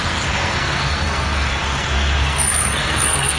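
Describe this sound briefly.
Outdoor background noise: a steady low rumble.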